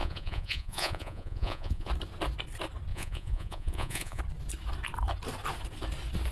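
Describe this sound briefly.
Close-miked eating: a person biting and chewing crunchy food, a run of crisp clicks and crunches.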